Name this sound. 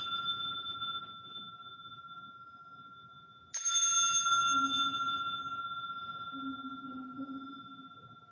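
bell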